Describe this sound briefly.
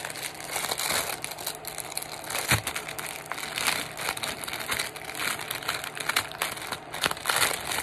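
Clear plastic packaging bag crinkling as it is handled and pulled open, with a couple of soft bumps against the table.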